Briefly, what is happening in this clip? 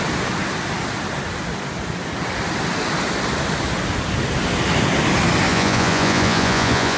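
Pacific Ocean surf breaking and washing up onto a sandy beach: a continuous rush of water that slowly swells and eases as successive waves come in.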